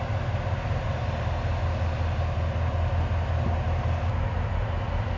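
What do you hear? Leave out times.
Marine diesel engines of a Japan Coast Guard Tokara-class patrol vessel running steadily, with a deep, fast-pulsing throb under a constant mechanical hum.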